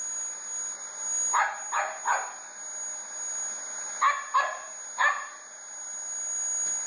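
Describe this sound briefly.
Border terrier barking at a running Dyson vacuum cleaner.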